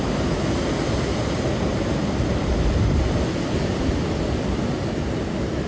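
Atlantic surf breaking on a rocky volcanic shore: a steady rush of churning water with a deep rumble that swells about two and a half seconds in as a wave crashes.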